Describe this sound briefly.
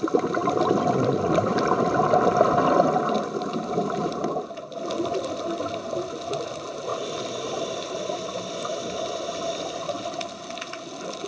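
Scuba diver's regulator heard underwater.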